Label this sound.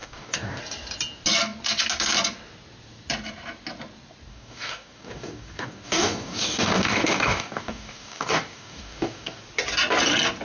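metal parts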